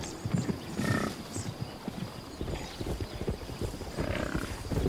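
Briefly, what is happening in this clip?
Hooves of a moving herd of large hoofed animals: a dense, irregular clatter of footfalls.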